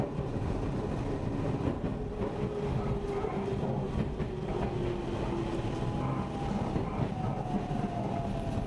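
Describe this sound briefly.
Running noise inside a JR Central 313 series 8000 subseries electric train, heard at the car end of KuHa 313-8502: a steady rumble with wheels clicking over rail joints.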